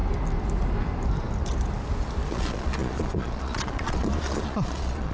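Light clicks and knocks of a rod, line and fittings being handled on a plastic kayak, over a steady low rumble. About four and a half seconds in, a short squeak falls in pitch.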